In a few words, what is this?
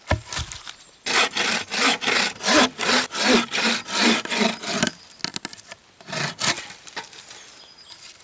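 bow saw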